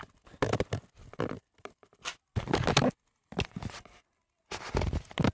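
Handling noise from a camera's built-in microphone as the camera is picked up and moved: about six loud bumps and scrapes, each half a second to a second long.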